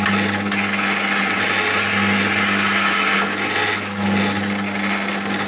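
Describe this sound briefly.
Falgas Funny Train coin-operated kiddie ride running.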